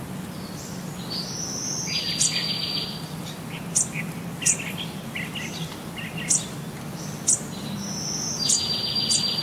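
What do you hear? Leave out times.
High, bird-like chirping calls with two short buzzy trills and several sharp clicks.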